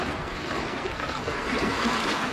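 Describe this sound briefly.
Shallow water washing at the shoreline in slow swells, with a few short splashes and knocks as a striped bass is landed at the water's edge.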